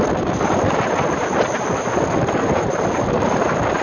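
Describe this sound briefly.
Wind buffeting the phone's microphone over heavy storm surf breaking on a rock breakwater: a loud, steady rushing noise.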